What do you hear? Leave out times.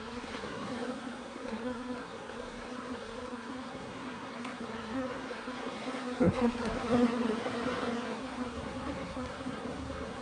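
A swarm of honeybees humming, a steady buzz of many bees.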